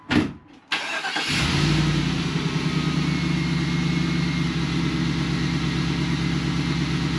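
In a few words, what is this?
car engine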